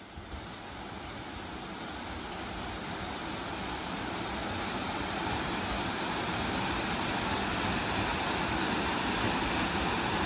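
Small waterfall pouring into a rock pool in a mountain stream: a steady rush of water that grows steadily louder.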